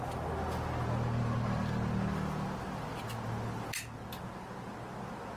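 A single sharp click about four seconds in as the liner-lock folding knife is handled and its blade is snapped, over a low rumble that swells and then fades during the first three seconds.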